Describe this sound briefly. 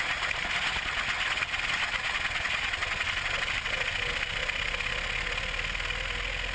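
Wind rushing over a GoPro camera tumbling in free fall after it dropped from a light plane. It is a loud, steady rush whose low rumble grows stronger as the camera falls.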